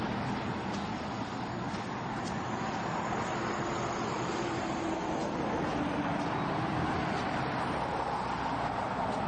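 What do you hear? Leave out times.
Steady road traffic noise from cars passing close by on the roadway.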